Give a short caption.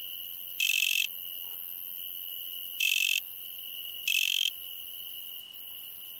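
Night insects calling: a steady high-pitched trill.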